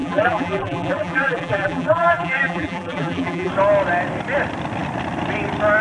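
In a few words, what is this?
pulling tractor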